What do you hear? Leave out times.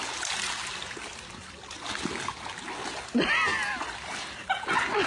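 Pool water splashing as a person swims with a dog, with a few short shouted voices over it. After a cut, a single sharp click and more voices.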